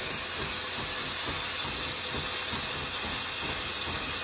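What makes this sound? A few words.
halogen oven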